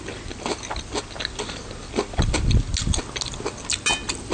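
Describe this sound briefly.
Close-miked chewing of a mouthful of quinoa salad with cucumber, corn and cherry tomato: many short, wet crunching clicks and smacks.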